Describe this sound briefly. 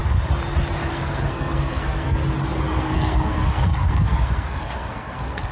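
Footsteps of a person walking through dry grass and along a dirt and gravel road shoulder, with scattered sharper clicks of steps on stones.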